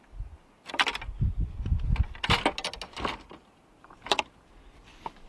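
Long crappie rods and their reels rattling and clattering as they are handled and gathered up off a boat deck: a series of sharp rattles with a few dull thumps.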